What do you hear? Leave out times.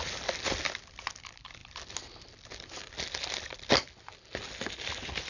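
Plastic packaging crinkling and rustling while a boxed vinyl figure is worked out of its wrapping, with frequent sharp crackles and a few knocks against the box.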